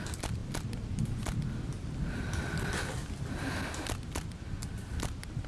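Airsoft rifle fired in single shots: about eight sharp cracks at uneven intervals, over a steady low rumble on the camera microphone.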